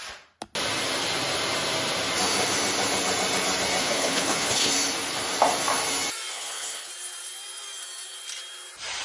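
Makita plunge-cut track saw running along its guide rail and cutting through a wooden slab, with a dust-extractor hose on it. A few short knocks come first as the rail is set. About two-thirds of the way through, the sound turns thinner with a faint steady high tone, and there is one last short burst near the end.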